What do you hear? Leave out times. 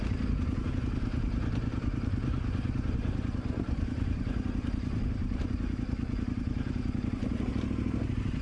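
Off-road motorcycle engine running at a steady pitch as the bike rides down a rocky dirt track, with light clatter from the bike over the stones.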